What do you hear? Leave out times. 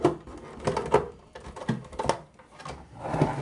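Plastic cover of a refrigerator control-board housing being pried off with a flathead screwdriver: sharp clicks of plastic clips snapping loose and scraping of plastic on plastic, with a few louder clattering scrapes as the cover is worked free and lifted off.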